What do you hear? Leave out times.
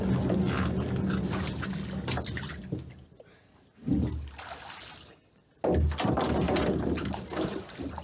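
Water sloshing and splashing with scattered knocks and rattles against a wooden boat's hull as a fisherman works a pole and a net from the bow.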